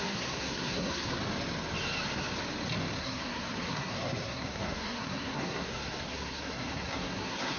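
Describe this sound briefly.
Waste Management garbage truck's diesel engine running.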